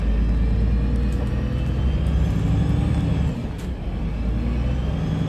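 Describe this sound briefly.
Ride inside a bus with a Mitsubishi SiC-VVVF electric traction inverter: a steady low rumble of drive and road, over which the inverter's high whine glides up in pitch as the bus speeds up and down as it slows, several times.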